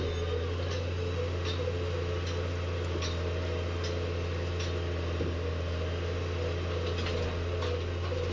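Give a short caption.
New Holland T6030 tractor's diesel engine running steadily while it tows a rock picker.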